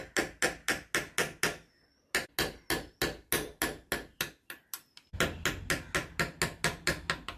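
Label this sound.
wood chisel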